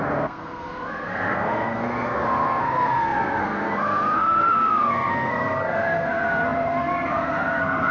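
Several emergency sirens wailing at once, their overlapping tones sliding slowly up and down in pitch. The sound drops abruptly in level just under half a second in, then builds again.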